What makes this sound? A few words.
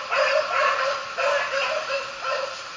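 beagles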